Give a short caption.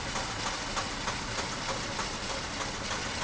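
DJI Phantom quadcopter's motors and propellers buzzing steadily in flight, picked up by the camera it carries.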